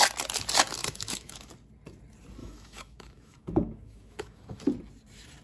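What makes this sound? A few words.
booster pack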